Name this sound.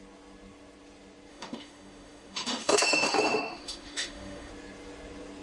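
metal bracket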